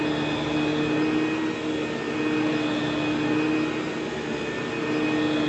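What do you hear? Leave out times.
ProTeam commercial upright vacuum cleaner running on carpet.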